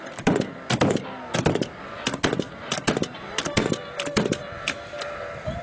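Cordless fuel-cell framing nailer firing nail after nail: about a dozen sharp shots, roughly two a second, stopping a little over two-thirds of the way through.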